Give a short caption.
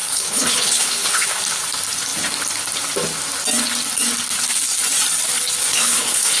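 Freshly added sliced onions sizzling and crackling in hot oil in a kadhai, being stirred with a spatula.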